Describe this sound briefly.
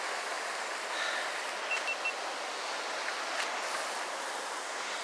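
Steady rush of a shallow rocky creek running over small rapids.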